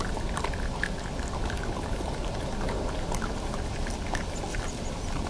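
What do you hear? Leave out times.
Badgers and red foxes eating peanuts off the ground: many irregular little crunches and clicks of munching over a steady low background hiss.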